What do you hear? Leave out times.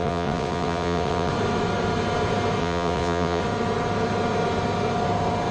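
Steady drone of running machinery: a constant low hum with a few unchanging tones over a noisy rush, without pauses or strokes.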